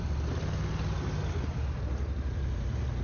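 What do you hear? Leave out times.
Polaris Sportsman 1000 ATV's twin-cylinder engine running as the quad crawls over rocks and through mud.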